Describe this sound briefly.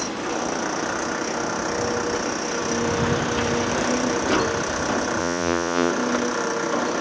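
Motor vehicle and machinery engines running steadily.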